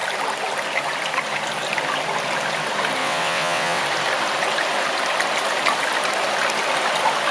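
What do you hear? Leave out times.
Forest stream flowing.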